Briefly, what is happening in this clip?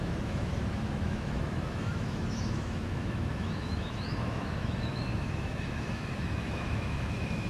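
Outdoor ambience: a steady low rumble.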